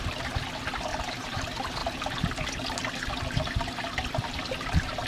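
Koi pond water trickling and splashing steadily, from the pump-fed waterfall and the air stones bubbling at the surface.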